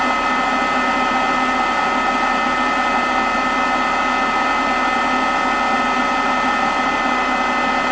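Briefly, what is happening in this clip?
AEG electric foot spa massager running steadily: an even motor hum with a constant whine over it, unchanging throughout.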